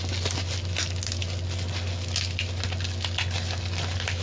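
Bubble wrap being pulled off a boxed action camera by hand: crinkling plastic with irregular sharp crackles, over a steady low electrical hum.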